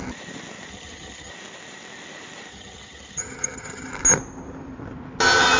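Stick (SMAW) arc welding with a 3/32-inch 7018 electrode at 85 amps: a steady hiss from the arc. About five seconds in, an angle grinder starts up suddenly, with a rising whine, against the weld bead. It is the loudest sound.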